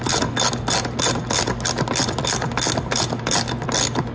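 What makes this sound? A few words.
ratchet wrench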